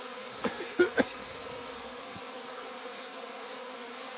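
A honeybee swarm buzzing steadily in the air around a straw skep held up under the cluster, as the swarm is being taken into the skep. A few brief, sharper sounds stand out about a second in.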